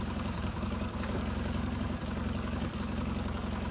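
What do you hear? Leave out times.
Military sidecar motorcycle engine idling steadily.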